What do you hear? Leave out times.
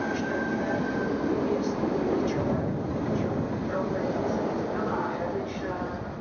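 ČD Class 471 CityElefant double-deck electric multiple unit running past close by as it pulls out of the station.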